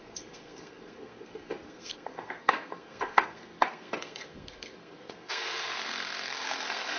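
Handling clicks and knocks of a tape measure and pencil on a plywood board, with a few sharp knocks in the middle. About five seconds in, an electric jigsaw starts and cuts through the thin plywood with a steady, loud buzz.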